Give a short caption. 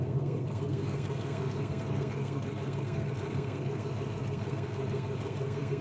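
LQ4 6.0-litre LS V8 running steadily.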